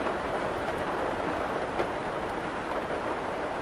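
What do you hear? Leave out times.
Heavy rain falling steadily, a dense even hiss with a few faint drops ticking through it.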